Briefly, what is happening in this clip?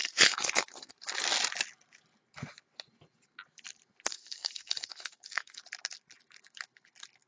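Foil baseball card packs being torn open and their wrappers crinkled, with cards handled in between.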